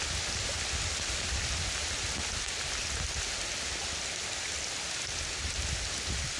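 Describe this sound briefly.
Steady rain falling on a flooded river and its grassy, leafy bank: an even hiss with scattered small drop hits.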